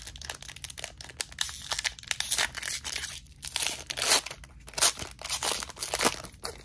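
A Disney Lorcana foil booster pack being torn open by hand, its wrapper crinkling and ripping in an irregular run of crackles, with louder rips in the second half.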